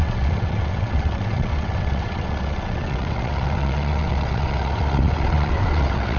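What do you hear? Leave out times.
Kubota M95S tractor's diesel engine running steadily at idle, with a thin steady whine over the low rumble.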